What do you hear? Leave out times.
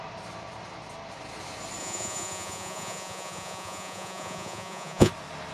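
Homemade bandsaw mill running steadily as it saws through a long spruce log.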